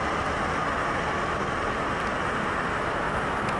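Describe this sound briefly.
Steady road traffic noise from passing vehicles.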